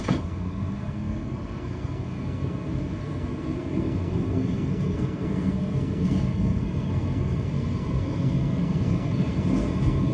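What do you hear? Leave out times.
A passenger train heard from its driver's cab as it pulls away and picks up speed.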